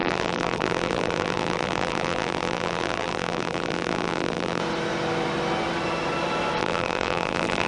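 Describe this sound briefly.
New York City subway train of R160 cars running past on elevated steel track.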